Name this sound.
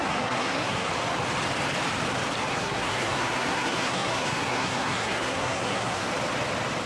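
noise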